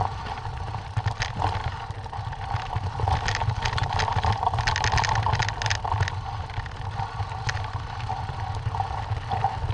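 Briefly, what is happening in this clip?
Mountain bike rolling down a rocky dirt singletrack: tyres crunching over gravel and the bike rattling and clattering over stones, over a steady low rumble.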